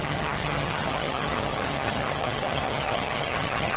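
SECR P Class 0-6-0 tank locomotive No.323 "Bluebell" working steam: an even, quick beat of exhaust chuffs with steam hiss, about five beats a second, growing more distinct in the second half.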